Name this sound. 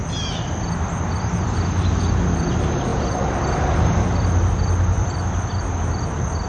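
insects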